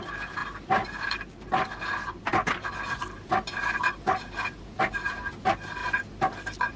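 A hard object clinking and knocking against a ringing container about a dozen times at an even pace, roughly once every two-thirds of a second, as the blender's jar and parts are put together.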